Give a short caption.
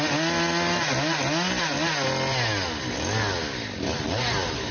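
Husqvarna 372XP two-stroke chainsaw, bored to 52 mm and fitted with a 272XP pop-up piston, running hard while cutting a log.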